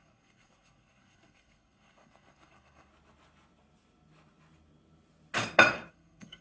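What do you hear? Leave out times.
Dishes and cutlery being washed at a kitchen sink: faint rubbing and light clinks.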